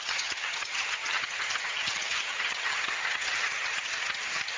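Audience applauding, a steady dense clapping by many people that fades out shortly after.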